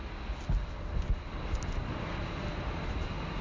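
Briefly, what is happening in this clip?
Factory machinery running with a steady low rumble and a faint high whine, with a few sharp knocks scattered through it.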